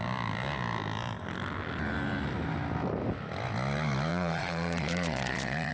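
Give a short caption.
Several racing quad-bike (ATV) engines revving hard and overlapping, their pitch rising and falling as the riders accelerate and shift around the motocross track.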